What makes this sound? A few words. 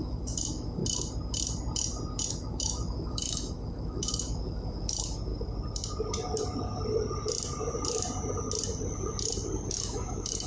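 ratchet wrench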